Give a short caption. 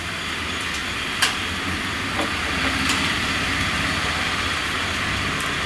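A few sharp metal clicks and clunks as an aluminium pressure cooker is handled and set down on a gas stove, over a steady hiss.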